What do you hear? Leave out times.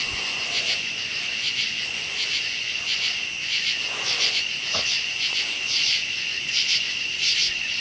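Night chorus of crickets and other singing insects.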